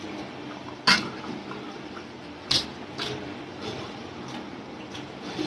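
People eating rice and chicken curry by hand: soft wet chewing and squishing with three sharp smacking clicks, the loudest about a second in.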